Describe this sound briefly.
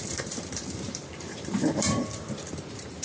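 32-day-old Shiba Inu puppies scuffling and playing on fleece blankets.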